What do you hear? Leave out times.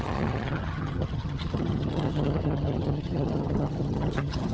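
Wind buffeting the microphone of an action camera on a mountain bike moving along a dirt trail, over the rumble of knobby tyres on dirt and short rattles and knocks from the bike over bumps.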